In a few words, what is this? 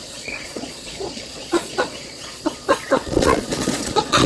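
chicken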